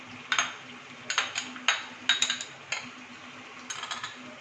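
Metal spatula scraping and tapping against a pan in a string of sharp, irregular clinks, with a steady sizzle of gravy cooking underneath: onion-and-cashew paste being scraped off the spatula into chicken in the pan.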